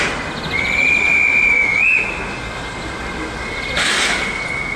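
Narrow-gauge steam locomotive at a station: two short, loud bursts of steam hiss about four seconds apart. Between them, and again after the second burst, a high steady whistle tone sounds for about a second.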